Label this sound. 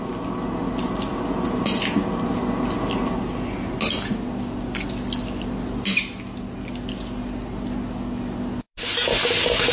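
cooking food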